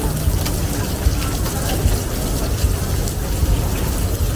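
Steady rain falling, with many fine raindrop taps close by, over a constant low rumble.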